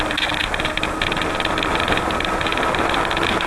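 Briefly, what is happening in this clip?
Heard from on board a Greenpower battery-electric race car: the electric drive's whine climbs steadily in pitch as the car gathers speed.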